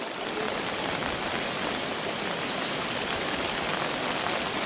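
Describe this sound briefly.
Floodwater rushing down a street.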